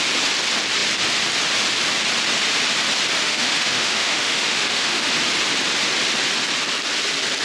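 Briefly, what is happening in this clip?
Heavy hail pelting down: a dense, steady hiss of hailstones striking the boat and the ground.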